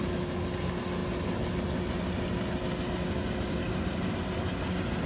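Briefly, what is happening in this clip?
Kubota DC-105X combine harvester's diesel engine running steadily: a constant low drone with a few steady whining tones above it.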